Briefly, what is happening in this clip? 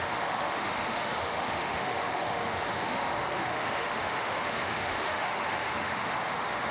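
Jet aircraft engines running steadily: a constant rumbling roar with a faint high whine above it, unchanging throughout.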